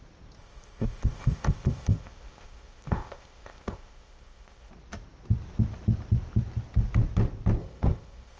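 Spatula patting and pressing thick hot-process soap down into a loaf mold, making dull knocks against the mold: a quick run of about six, two single knocks, then a longer run of about ten at about four a second near the end.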